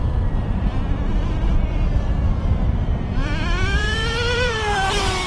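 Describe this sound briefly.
Traxxas Nitro Rustler's small TRX 2.5 nitro engine buzzing at high revs as the RC truck is driven during break-in.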